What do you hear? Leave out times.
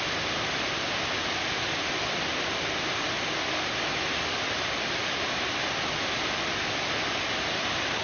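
Waterfall on the Passaic River, a steady rush of falling water.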